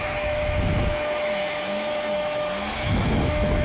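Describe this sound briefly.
CNC router spindle running steadily while carving a wooden door panel: a steady high whine over a rush of cutting noise.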